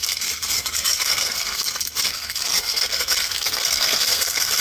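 Thin plastic bag crinkling and rustling irregularly as skeins of cotton yarn are handled and pulled out of it.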